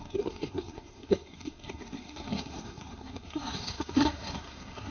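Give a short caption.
Diesel-hauled passenger train rolling slowly past: the wheels click over the rail joints at irregular intervals, often in close pairs, over a faint low rumble.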